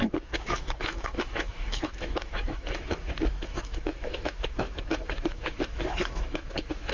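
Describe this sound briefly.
Close-miked eating sounds: wet chewing and lip smacks while eating chili-oil peanut sauce, slurped from the plate rim and scooped with a silicone spoon, as a dense, continuous run of small clicks.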